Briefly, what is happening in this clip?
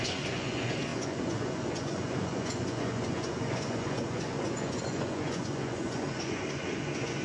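Napkin paper two-colour printing and folding machine running at speed: a steady, dense mechanical clatter of rollers and folding gear with rapid ticking throughout.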